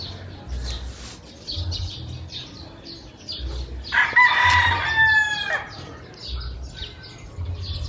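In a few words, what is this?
rooster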